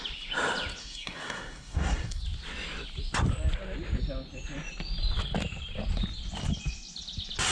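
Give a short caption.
A climber's hands and shoes knocking and scuffing against rock holds during a climb, in an irregular run of small knocks.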